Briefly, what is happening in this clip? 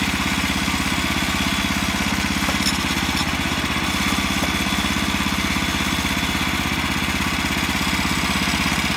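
Small gasoline engine of a Norwood LumberMate LM29 portable bandsaw mill running steadily.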